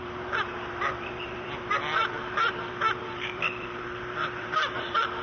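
A series of short animal calls, each a fraction of a second long, repeated at irregular intervals over a steady hum.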